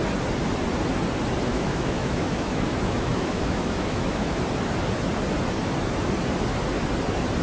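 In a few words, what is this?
waterfall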